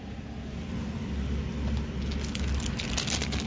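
Plastic packaging crinkling and crackling as it is handled, picking up in the second half, over a steady low hum.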